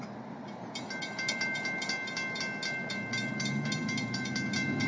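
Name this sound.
crossing bell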